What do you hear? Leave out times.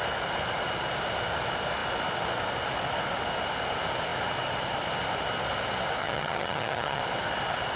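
English Electric Lightning's two Rolls-Royce Avon turbojets running steadily: a jet rush with a high, steady whine.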